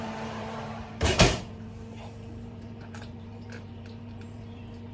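Rangemaster range cooker's oven door pushed shut, with two quick thumps a little over a second in. A steady low hum runs underneath.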